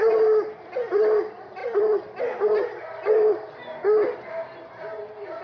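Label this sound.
dog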